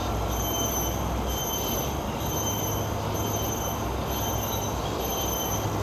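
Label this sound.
traffic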